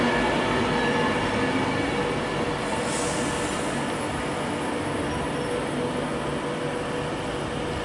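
Express passenger train running along the rails past the platform, a steady rumble of wheels and running gear with a faint held whine, slowly fading as it draws away.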